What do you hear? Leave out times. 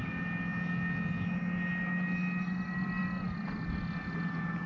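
Electric RC airplane's motor and propeller whining in flight at a distance, a steady high tone that drifts slightly in pitch as the plane moves, over a low rumble.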